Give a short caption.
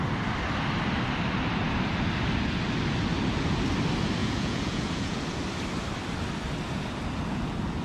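Storm surf on the Black Sea breaking and washing up a pebble beach.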